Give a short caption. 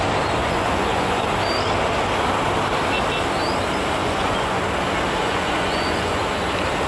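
Diesel locomotive approaching slowly at a distance, its engine a steady low drone, with a few short bird chirps above it.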